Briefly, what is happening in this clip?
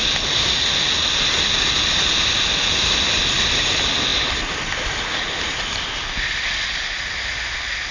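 Zip-line trolley whirring along the steel cable, with wind rushing over the microphone.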